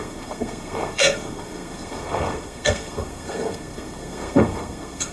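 A spoon stirring a thick, stiff mixture of coconut, powdered sugar and condensed milk in a glass mixing bowl: soft scraping, with three sharp clinks of the spoon against the glass, the loudest about a second in.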